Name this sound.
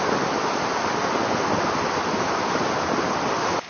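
river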